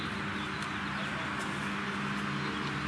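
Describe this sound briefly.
Outdoor ambience: small birds chirping repeatedly over a steady hiss and a low hum.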